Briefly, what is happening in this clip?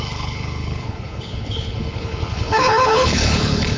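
Motorcycle engine running steadily while riding on the road.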